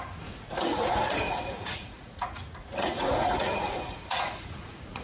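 Recoil starter of a small portable gasoline generator pulled twice, the engine turning over briefly each time without catching, with sharp clicks between pulls. It fails to start because it is not getting fuel, its fuel tap having been set wrong.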